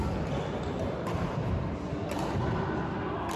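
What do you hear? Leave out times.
Badminton rally.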